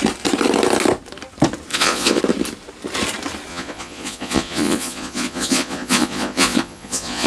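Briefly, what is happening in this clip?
Cardboard shipping box being cut and torn open.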